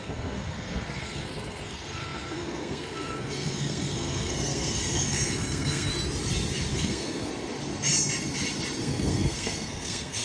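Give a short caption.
Loaded coal train's aluminium bathtub gondolas rolling past on steel wheels: a steady rumble and clatter over the rails, with high wheel screeches coming and going several times.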